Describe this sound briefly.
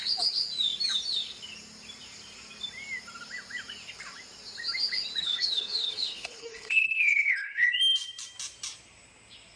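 White-rumped shama singing.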